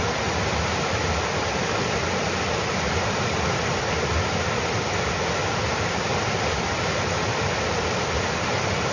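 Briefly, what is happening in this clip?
Spring-fed stream rushing over rocks in a shallow cascade: a steady, even rush of white water.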